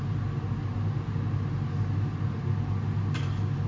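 Steady low hum of a commercial kitchen's range-hood extractor fan, with one brief click about three seconds in.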